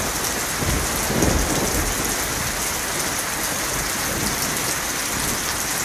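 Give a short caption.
Steady rain falling, with two low rolls of thunder.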